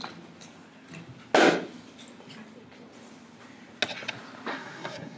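A classroom door being shut: one loud thud about one and a half seconds in, with a short echo of the room after it. A sharper knock follows about four seconds in, among small clicks and handling noises.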